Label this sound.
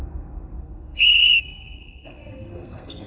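whistle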